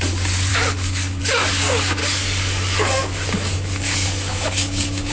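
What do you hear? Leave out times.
Soapy sponge wiping over the glass top of a gas cooktop, in soft, irregular rubbing strokes, over a steady low hum.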